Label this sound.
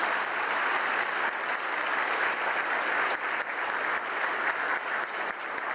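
crowd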